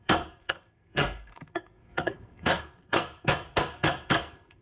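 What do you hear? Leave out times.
Hammer striking a seized steel pin in a trailer hitch.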